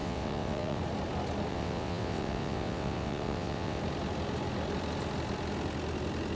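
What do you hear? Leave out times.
A New Holland 640 tractor's diesel engine running steadily under load, driving a belt-driven grain thresher through its PTO shaft, with the thresher's machinery running along with it. The noise is loud and constant.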